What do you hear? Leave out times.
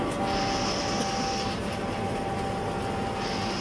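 SZLH420 ring-die feed pellet mill and its production line running under load: a steady mechanical drone with a low hum and a constant whine.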